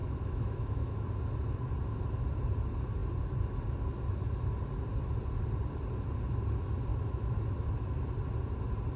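Steady low rumble of a car heard from inside the cabin, the car standing still with its engine running.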